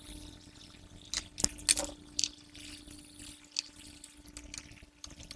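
Hot air rework station blower running with a steady hum and a soft airflow hiss while a surface-mount IC is desoldered and replaced, with a few sharp clicks of tools on the circuit board.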